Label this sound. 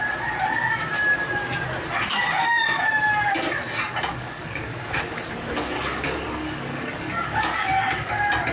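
rooster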